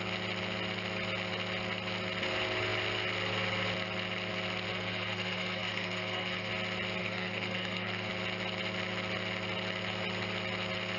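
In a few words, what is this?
microlight engine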